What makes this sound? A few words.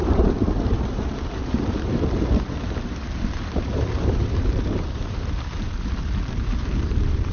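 rain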